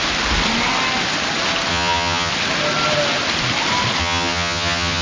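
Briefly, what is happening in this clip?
Many sheep hooves shuffling through dry leaf litter as a flock walks past, a steady rain-like rustle and patter, with a few faint short calls behind it.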